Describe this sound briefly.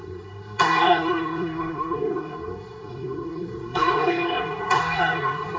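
The largest church bell, tuned to F3 and cast by Lera, ringing a distesa (full swing): the clapper strikes as the bell swings up. The strokes start faint and sparse and grow louder and more regular.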